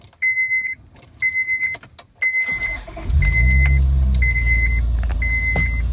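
Keys clicking in the ignition while the dashboard chime beeps about once a second, then a Honda Pilot's J-series V6 cranks and catches about two and a half seconds in and settles into a steady idle. It is running smoothly on six new ignition coil packs, fitted to cure a misfire.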